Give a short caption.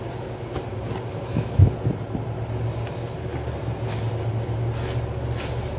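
Wet kitchen towel being kneaded and squeezed by gloved hands in soapy sink water: soft squelches and short splashy hisses.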